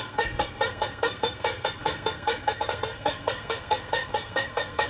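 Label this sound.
birds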